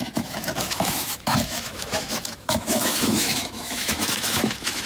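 Hands handling a cardboard shipping box and the white packing paper inside it: irregular rustling and crinkling with sharp knocks and scrapes, the loudest knock about one and a half seconds in.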